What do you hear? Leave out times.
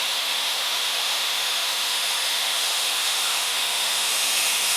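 Handheld circular saw cutting through a sheet of plywood.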